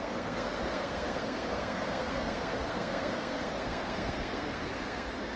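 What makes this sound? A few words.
river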